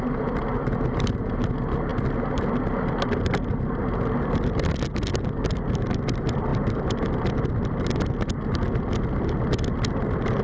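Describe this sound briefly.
Steady, muffled rush of wind and road noise picked up by a handlebar-mounted camera on a road bicycle riding on a rough rural road, with frequent small knocks and rattles as the bike goes over bumps.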